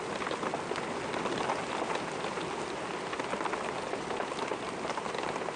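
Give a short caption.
Rain falling.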